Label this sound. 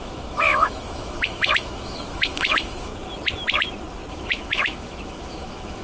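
common quail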